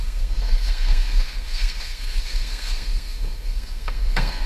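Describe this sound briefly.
Steady low rumble and hiss of camera handling.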